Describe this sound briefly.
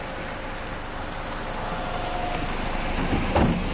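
Pickup truck driving on a rough dirt and gravel track: engine and tyres on gravel growing louder as it comes closer, with several sharp knocks and rattles as it goes over bumps.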